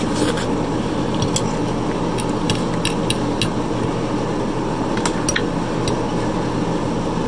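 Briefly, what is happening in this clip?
Eating sounds: a metal fork tapping and scraping on a plate in scattered sharp clicks, over a steady low background hum.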